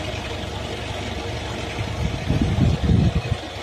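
Wind rumbling on the microphone, with a few stronger gusts buffeting it in the second half.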